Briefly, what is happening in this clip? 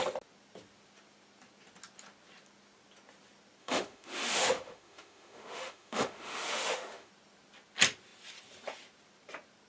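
LEGO EV3 tank robot's electric motors, gearing and plastic tracks whirring as it is driven by remote control.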